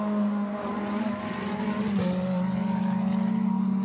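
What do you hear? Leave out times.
Mitjet race cars' Renault 2.0-litre four-cylinder engines running hard on track, the pitch climbing and dropping again and again with gear changes and braking as the cars go by.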